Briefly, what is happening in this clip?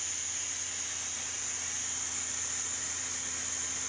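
Mazak CNC lathe turning a steel ball screw: a steady machining noise with a continuous high-pitched whine over a low hum.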